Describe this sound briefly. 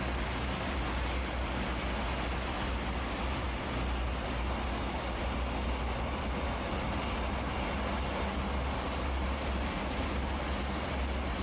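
Container freight train wagons rolling past at close range: a steady, loud noise of steel wheels on rail.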